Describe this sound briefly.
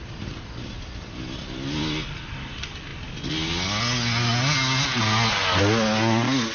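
Hard enduro dirt bike engines revving in short throttle bursts, the pitch climbing and falling.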